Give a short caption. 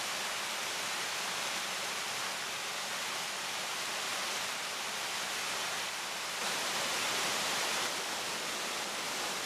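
Mountain creek rushing and splashing over rocks in small cascades and a little waterfall: a steady, full rush of water that steps slightly louder or softer at a few abrupt points.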